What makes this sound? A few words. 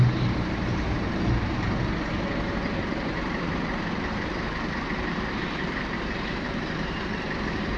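forklift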